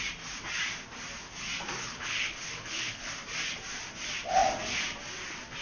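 Whiteboard eraser wiped back and forth across a whiteboard: faint, even rubbing strokes at about two a second, with a brief squeak about four seconds in.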